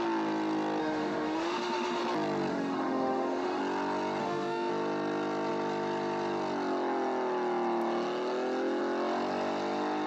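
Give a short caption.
A cruiser motorcycle's engine revving hard and held at high revs while the rear tire spins in a smoking burnout, the pitch sagging and climbing back up several times.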